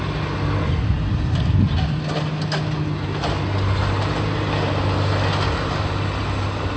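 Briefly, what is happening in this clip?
Heavy diesel engine of demolition plant running steadily.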